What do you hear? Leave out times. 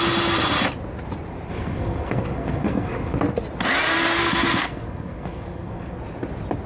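Cordless drill-driver backing out the screws of an air filter housing lid: four short runs of the motor with a steady whine, the first dipping in pitch as it takes the load.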